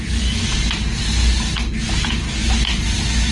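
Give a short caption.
Small Lego combat robot's electric motors and plastic gears whirring with a gritty hiss as it drives over a concrete floor, with scattered sharp clicks.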